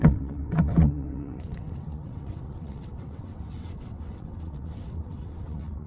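Handling noise under a car. A few sharp clicks and knocks in the first second come from a gloved hand wiping spilled oil off the underbody parts with a rag. After that there is only a steady low rush.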